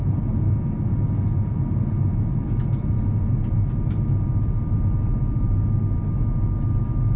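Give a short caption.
Steady cabin noise of an Airbus A350-900 in flight during descent: a loud, low rumble of airflow and the Rolls-Royce Trent XWB engines, with steady whining tones.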